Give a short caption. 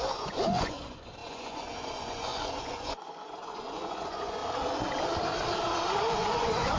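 Sur-Ron electric dirt bike being ridden, its motor whine rising and falling with speed.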